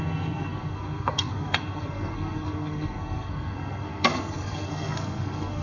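Spatula and plate handling at a frying pan while a vegetable omelette is slid back into the pan to cook its other side: two light clicks about one and a half seconds in, then a sharper knock about two-thirds of the way through, over a steady low hum and faint frying.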